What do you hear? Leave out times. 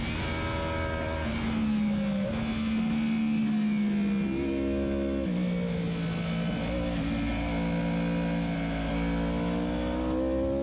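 Sport motorcycle engine at track speed, its pitch climbing under acceleration and dropping sharply at each gear change.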